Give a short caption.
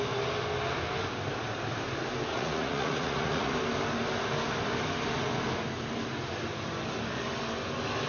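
A field of dirt-track crate late model race cars running laps together, their crate V8 engines a steady, loud drone of many engines at once.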